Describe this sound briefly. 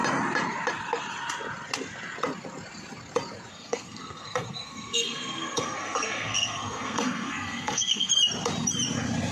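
A heavy curved butcher's knife chopping goat meat and bone on a wooden stump block.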